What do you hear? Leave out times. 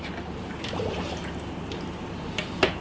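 Plastic aquarium hose and fittings being handled at the tank rim: scattered small clicks and knocks.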